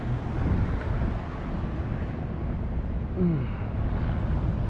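Wind buffeting the action-camera microphone: a steady low rumble, with a brief falling squeak about three and a half seconds in.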